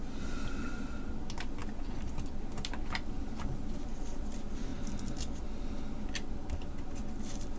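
Scattered light clicks and ticks of small plastic 2102 RAM chips being handled and picked out of black anti-static foam, irregular and close, over a steady low hum.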